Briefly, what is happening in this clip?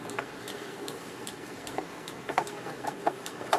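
Light, irregular clicks and taps of a part being fitted back onto the opened metal chassis of an Akai VT-150 reel-to-reel video tape recorder.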